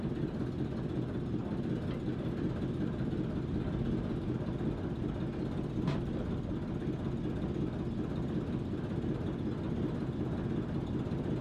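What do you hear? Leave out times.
ALCO diesel switcher locomotive's six-cylinder turbocharged 539 engine idling steadily.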